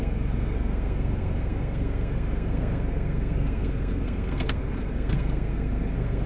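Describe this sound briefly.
Jeep Wrangler on the move, a steady low rumble of engine and road noise.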